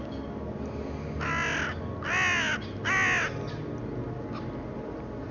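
A bird giving three harsh, crow-like caws in quick succession, the second and third the loudest.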